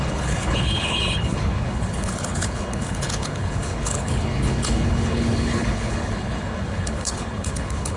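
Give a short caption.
Large scissors snipping through corrugated cardboard in a run of scattered clicks and cuts.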